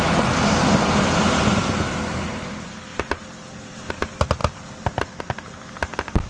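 A military Humvee driving, its engine noise loud and steady, dying away about three seconds in; then a crackle of small-arms gunfire, sharp single shots several a second at an uneven pace.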